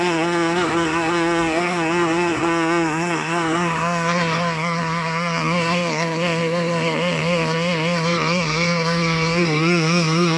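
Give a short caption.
Small model glow engine running fast and steadily with a high buzzing note, its speed wavering slightly.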